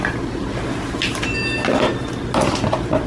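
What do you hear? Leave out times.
Handling noises from unboxing: a few scattered soft taps and knocks as the charging cable, power adapter and paperboard box pieces are handled and set down.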